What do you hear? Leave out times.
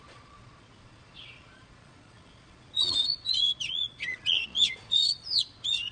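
Oriental magpie-robin singing.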